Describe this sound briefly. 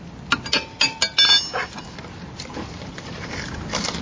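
Metal-on-metal clinking and clicking of a spark plug socket and wrench on a Suzuki Address V100 scooter. The tools are worked back and forth in small turns on a plug that is stuck tight and not yet turning.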